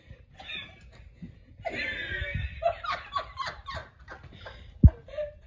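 Laughter in bursts, loudest about one and a half seconds in, with a single sharp thump near the end.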